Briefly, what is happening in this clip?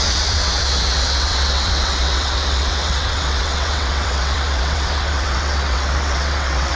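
Wind buffeting the microphone.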